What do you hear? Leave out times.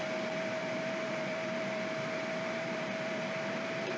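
Steady hiss of background noise with a faint steady hum running through it, and a few scattered short clicks from working at a computer.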